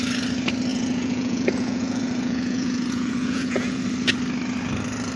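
An engine running steadily at an even pitch, with a few light clicks over it.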